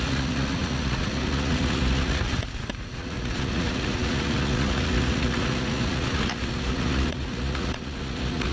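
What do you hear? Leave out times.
Suzuki GSX-R1000's inline-four engine running as the bike rides along, under a heavy rush of wind noise on the microphone. The engine note drops out briefly and steps to a new pitch a few times.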